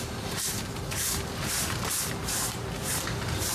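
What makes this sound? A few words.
paintbrush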